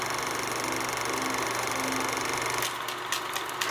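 Old-film audio noise: a steady hiss with a low hum, joined by a few crackles and pops in the last second or so as the film burns out.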